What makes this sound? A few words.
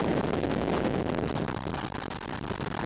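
car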